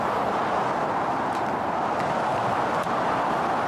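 Steady, even rush of multi-lane freeway traffic heard from an overpass above it: tyres and engines of many cars blending into one continuous noise.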